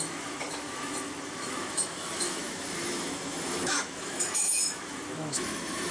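Glow-worm gas boiler making a loud, continuous mechanical racket as it is switched on, with a brief high-pitched burst about four and a half seconds in. The uploader traces this boiler's noises to a faulty fan.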